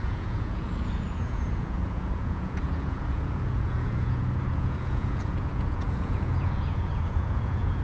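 Steady low rumble of distant city road traffic.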